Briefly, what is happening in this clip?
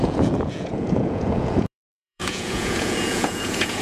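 Skateboard wheels rolling over rough pavement with a busy rattle of small clicks.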